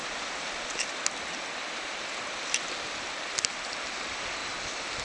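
River rapids rushing steadily, a wash of whitewater noise, with a few faint short clicks over it.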